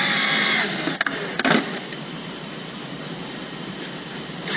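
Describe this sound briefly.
High-pitched whine of 7-turn electric motors and drivetrains in Team Associated DR10 RC drag cars launching and running flat out.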